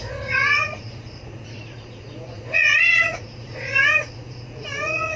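Young nursing kittens mewing: four short high-pitched mews, the loudest about three seconds in and a longer, drawn-out one near the end.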